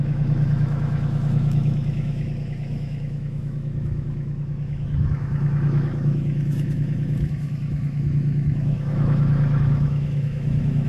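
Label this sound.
tractor engine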